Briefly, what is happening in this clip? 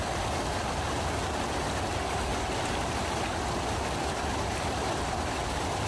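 Steady rush of river water pouring over a low concrete weir and splashing into the foaming water below.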